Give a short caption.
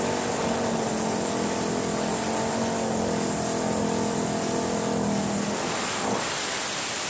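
1976 Honda CB360's air-cooled parallel-twin engine running on its first start-up and being revved.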